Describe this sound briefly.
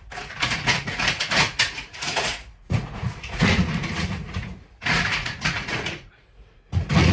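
Repeated bursts of rustling and clattering as packaging and plastic Playmobil train parts are handled.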